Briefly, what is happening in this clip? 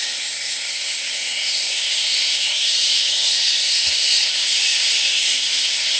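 Steady high-pitched hiss of forest insects, with a couple of faint snaps as feet tread through leaf litter.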